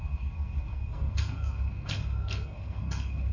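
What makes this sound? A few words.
eating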